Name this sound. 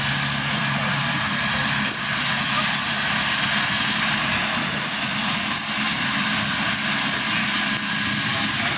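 tractor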